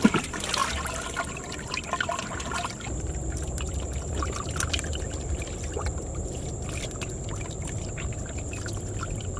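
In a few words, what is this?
water splashing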